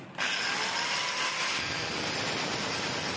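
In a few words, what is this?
angle grinder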